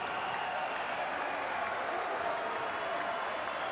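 Basketball arena crowd noise: a steady din of cheering and applause as the first half ends.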